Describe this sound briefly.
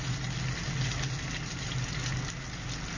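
Floured kyusen wrasse frying in oil at about 160 °C in a frying pan, a steady sizzle. A steady low hum runs underneath, with a few light clicks.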